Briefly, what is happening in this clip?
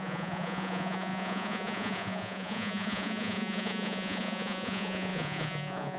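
Rally car engine at high revs, climbing in pitch as it accelerates.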